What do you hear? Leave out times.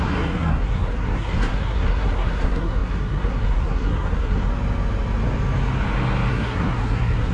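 Side-loader garbage truck's diesel engine running under way, heard inside the cab, its note rising and falling as it pulls and changes speed.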